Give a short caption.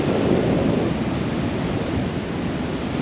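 Steady rush of surf breaking and washing up a sand beach, mixed with wind blowing across the microphone.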